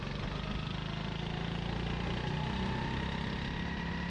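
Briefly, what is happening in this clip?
Go-kart engine running at speed, heard from the driver's seat, its pitch rising and falling with the throttle through the corners.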